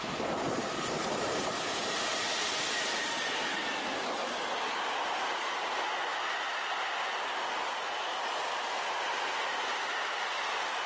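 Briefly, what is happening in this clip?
Freight train of tarpaulin-covered wagons passing close by at speed.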